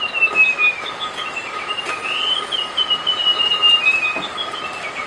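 Russet-crowned Warbler singing: phrases of quick, clear notes that fall in pitch, repeated with short pauses between.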